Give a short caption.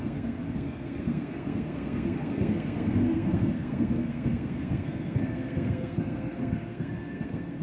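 SNCB electric multiple unit 660 passing close at low speed, its wheels rumbling and clattering over the rails.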